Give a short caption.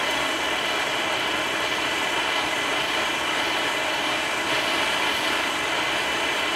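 Handheld MAP gas torch burning with a steady hiss as its flame heats the ejector area of a sheet-steel AK receiver toward red heat for a spot heat treat.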